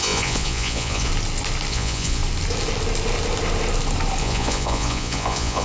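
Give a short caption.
Chopped onions sizzling as they fry in hot ghee in an aluminium kadhai, softening. A long perforated metal spoon scrapes and clanks against the pan as they are stirred.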